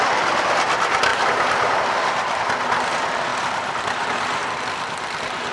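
Antique John Deere tractor running as it pulls a loaded wagon past and away, with the wagon rattling over the road. The sound fades gradually as they move off.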